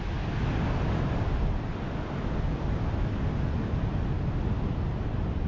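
Wind buffeting the microphone: a loud, steady low rumble with hiss above it.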